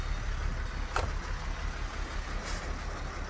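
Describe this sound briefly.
Heavy truck diesel engine idling steadily.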